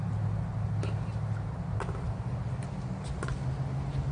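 Pickleball being played: several sharp pocks of paddles and ball, the loudest about halfway through, over a steady low hum.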